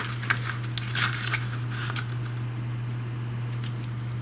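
Handling noise: a cardboard fishing-line packet and the line itself rustle and click as they are picked up and set down, most of it in the first second and a half. A steady low hum sits underneath.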